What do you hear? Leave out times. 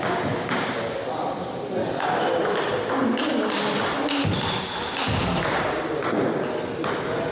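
Table tennis ball clicking off bats and bouncing on the table in rallies, a string of short sharp pings, over a steady murmur of voices in the hall.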